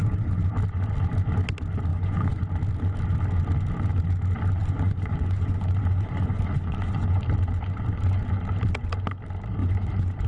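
Mountain bike riding over a wet, muddy, snow-covered trail, heard through an action camera: a steady low rumble of tyres and wind on the microphone, with a few sharp rattling clicks from the bike, two close together near the end.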